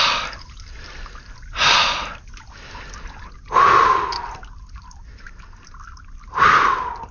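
A man breathing hard and out of breath after a long fight with a big fish: four heavy gasping breaths, about two seconds apart.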